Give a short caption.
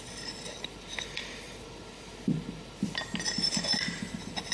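Steel pistons of a disassembled seven-piston variable AC compressor being lifted out and set down, making irregular metallic clinks and taps, a few of them louder.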